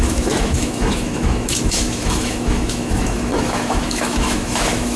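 King crab shell cracked and picked apart by hand, with irregular small cracks and clicks of shell and wet chewing.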